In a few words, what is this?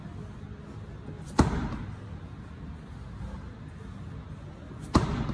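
slam ball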